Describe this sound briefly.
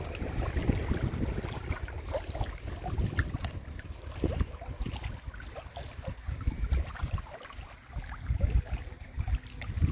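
Small waves lapping and splashing against a rocky lake shore, with wind buffeting the microphone in gusts.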